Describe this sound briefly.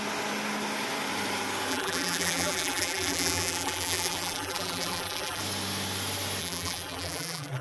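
Caterpillar D6R XL bulldozer's diesel engine running hard as the dozer pushes earth.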